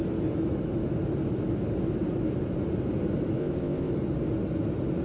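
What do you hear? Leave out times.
Steady cabin noise of a Boeing 737-200 in flight: the drone of its Pratt & Whitney JT8D turbofans and rushing air heard from a window seat beside the engine, with a steady low hum and a faint high whine over it.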